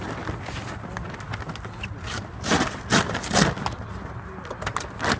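Hang glider sail cloth rustling and crinkling as it is handled and folded, in a few short bursts, the loudest about two and a half to three and a half seconds in.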